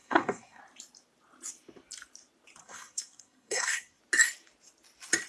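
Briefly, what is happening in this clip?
Close-up eating sounds: wet chewing and mouth smacks in short, irregular bursts.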